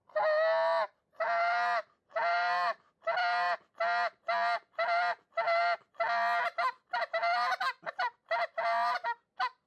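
Reed goose call blown in a string of Canada goose honks with a tubey, buzzy tone. The first notes are long and drawn out, and the notes turn quicker and shorter near the end.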